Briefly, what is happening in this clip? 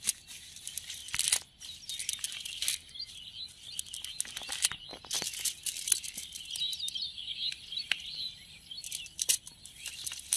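Small fish flapping on grass and a nylon cast net rustled by hand as the catch is picked out: many short, irregular flaps and rustles, with a steady high-pitched drone behind.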